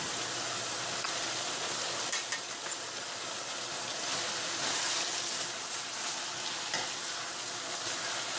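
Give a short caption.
Ground chicken, cabbage and mixed vegetables sizzling as they stir-fry in a nonstick wok, turned over and over with a wooden spatula. Frequent sharp knocks of the spatula against the pan sound over the steady sizzle.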